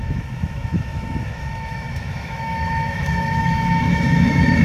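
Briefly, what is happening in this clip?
VR Sr3 electric locomotive pulling a passenger train out of the station and passing close by, with a steady electric whine over a low rumble of wheels on rail.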